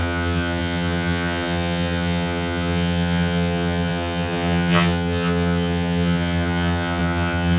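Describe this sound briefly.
A small engine running at a steady speed.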